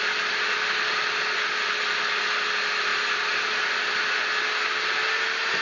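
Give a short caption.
Einhell RT-BS 75 belt sander, mounted in a stand as a bench sander, running steadily and loudly while a strip of wood is sanded on the belt.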